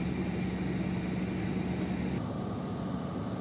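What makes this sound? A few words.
fire engine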